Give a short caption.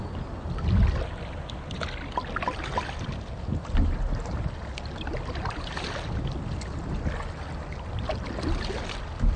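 A canoe paddle dipping and pulling through the water.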